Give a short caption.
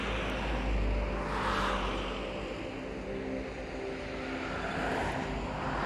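Road traffic: several vehicles pass one after another, each a rush of tyre and engine noise that swells and fades, over a steady low rumble.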